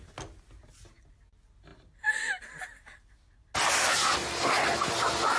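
A handheld air blower starts suddenly about three and a half seconds in with a loud, steady rushing of air, the dog snapping at its nozzle. Before it there are only faint clicks and a short high squeak.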